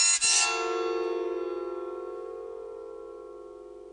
Sound effects > Objects / House appliances
shot-bangchordstring-04
A collection of sounds made banging and scratching a broken violin